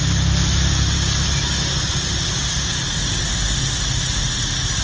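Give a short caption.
Outdoor ambience.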